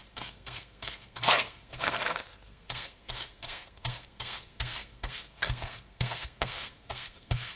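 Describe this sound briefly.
Hand sanding of a small knife part: quick, continuous back-and-forth strokes of abrasive paper on the piece.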